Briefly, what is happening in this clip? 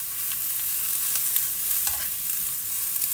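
Oil sizzling in a non-stick wok as leaves, dried red chillies and garlic are stir-fried, with a plastic spatula scraping and tapping against the pan.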